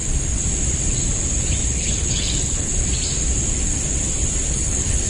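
Steady high-pitched insect drone, with a few faint bird chirps in the middle.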